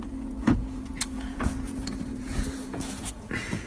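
Steady low hum inside a tractor cab, with one sharp knock a little under a second in and a few lighter clicks and bumps as the camera is handled.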